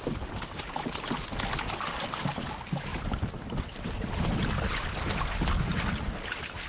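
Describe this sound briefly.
A netful of vendace thrashing and splashing at the water surface, with water sloshing and fish flopping.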